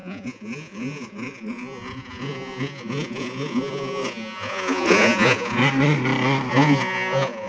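Suzuki RM 125 two-stroke motocross bike revving up and down over and over as it rides in, getting louder and passing close about four and a half seconds in.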